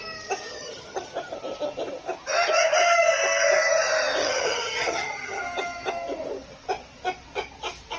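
Seven-month-old black Australorp cockerel crowing once, a call of about three seconds that sinks in pitch at its end. Short clucking notes come before and after it, about three a second, and another crow begins right at the end.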